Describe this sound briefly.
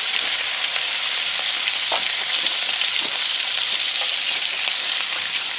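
Egg-coated milkfish sizzling steadily in hot oil in an aluminium wok, with a few sharp pops. A metal spatula scrapes the pan as the fish are turned.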